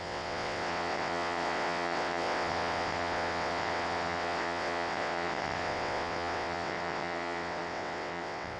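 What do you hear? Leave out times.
Audience applauding in a church.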